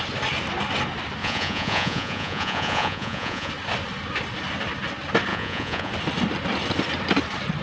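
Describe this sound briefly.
Brush dabbing resin into fibreglass mat: irregular small taps and scrapes over a steady background hiss.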